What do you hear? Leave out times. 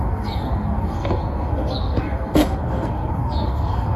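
Birds chirping now and then over a steady low background hum.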